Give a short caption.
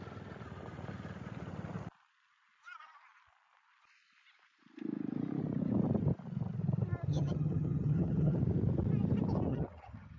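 Motorcycle engine running steadily while riding, with wind rushing over the microphone.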